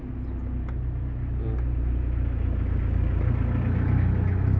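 An engine runs steadily with a low hum that grows gradually louder toward the end, with a few light clicks.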